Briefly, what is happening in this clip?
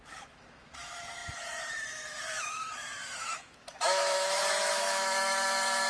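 Battery-powered handheld plastic strapping tool working on a bale strap: a wavering motor whine as it pulls the strap tight.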